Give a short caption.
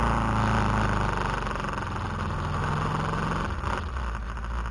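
KTM 990 SMT's LC8 V-twin engine heard from on board the moving motorcycle, revving up and easing off several times through the bends.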